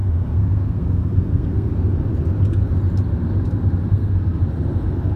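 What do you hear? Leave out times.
Road and engine noise inside a moving car's cabin.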